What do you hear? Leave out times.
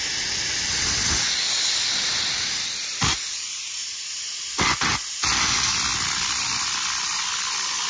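Compressed-air Tornador cleaning gun blasting air and cleaning solution.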